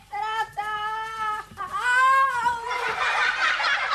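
A high voice crying a long drawn-out "Ááá" in several held pieces, the last one rising and falling. From about three seconds in, a group of children laughing and chattering.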